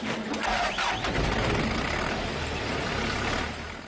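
Lovol Gushen combine harvester's diesel engine running, with a few knocks and clatters in the first second and a deeper rumble building from about half a second in as it comes up to working speed.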